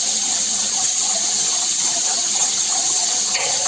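Ginger-garlic paste frying in hot oil in an aluminium pot, a steady sizzle, with two light knocks of a steel ladle against the pot near the start.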